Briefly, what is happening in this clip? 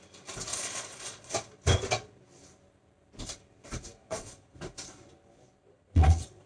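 Kitchen handling noises: irregular clatter and knocks of dishes and a cabinet being worked.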